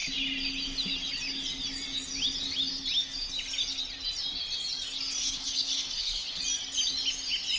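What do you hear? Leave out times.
Many songbirds singing together in a spring dawn chorus, a dense, unbroken mix of chirps and trills.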